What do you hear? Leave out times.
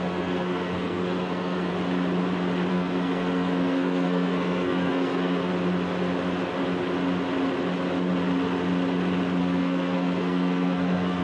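Panasonic FV-40AFU 16-inch industrial exhaust fan spinning up to speed.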